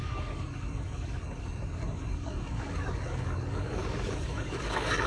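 Steady low rumble of a slow-moving towing vehicle on a snowy road, with wind buffeting the phone's microphone, a little louder near the end.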